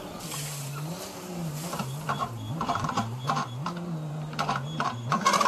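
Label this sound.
wheel loader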